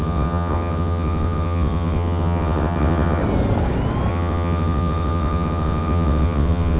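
A siren wailing, rising, holding and falling twice, over a low steady rumble.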